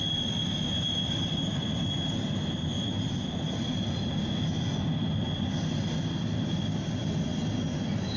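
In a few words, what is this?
freight train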